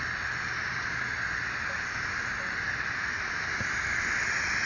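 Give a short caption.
TIG welding arc at 175 amps laying down a hard-facing bead, a steady hiss as filler rod is fed into the puddle.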